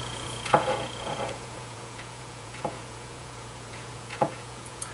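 Scissors snipping a slit into the end of a strip of rubber cut from a pinball rubber ring: three faint clicks of the blades closing.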